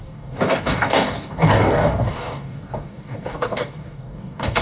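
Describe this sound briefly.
Kitchen handling noises: a string of knocks, clicks and clatters with stretches of rustling and scraping, as things are moved about and cupboards are opened and shut.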